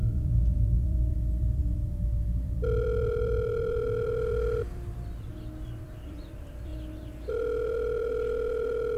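Telephone ringback tone heard on a call: a steady tone of about two seconds that repeats three times, with a low drone underneath. The call is ringing at the other end and has not been answered.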